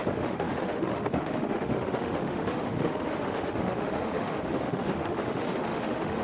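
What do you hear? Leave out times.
Steady rush of wind and running noise through an open window of a moving train, with wind buffeting the microphone.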